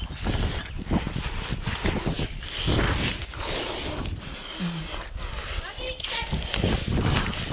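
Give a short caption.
Irregular rustling, scraping and knocking of a climber's gloved hands and body against the bark and branches of a pine tree, over a low rumble.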